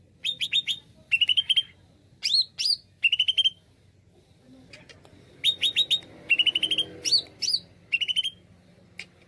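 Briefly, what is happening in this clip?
Cucak ijo (green leafbird) singing: short bursts of rapid chirping notes and upward-sweeping whistles, repeated with brief gaps.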